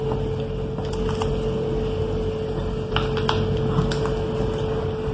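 Raw chicken being rolled up by hand on a glass tray: a few soft wet squishes and light clicks, loudest about three seconds in, over a steady electrical hum.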